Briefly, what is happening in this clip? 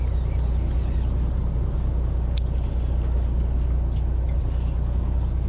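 Fishing boat at sea with a steady low engine rumble, with a few faint clicks.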